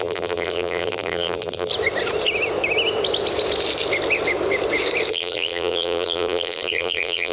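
Small birds chirping and twittering in quick short notes, which start about one and a half seconds in and grow busier towards the end, over a steady outdoor background rush.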